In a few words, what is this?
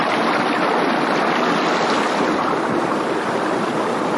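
river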